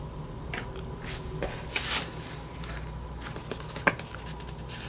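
Soft rustling and light clicks of sticker sheets and paper being handled on a desk, with one sharper tap just after four seconds in.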